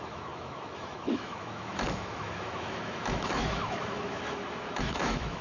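Sparse percussive hits and swooshes, irregularly spaced about a second apart with no steady beat, some sliding down in pitch after the hit.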